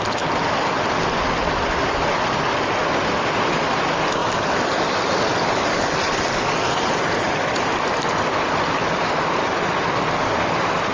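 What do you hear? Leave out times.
River rapids running: a steady, noisy wash of moving water over rocks.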